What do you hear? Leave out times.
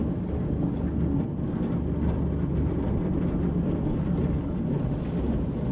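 Portable concrete mixer running steadily, its drum turning, with a low mechanical drone.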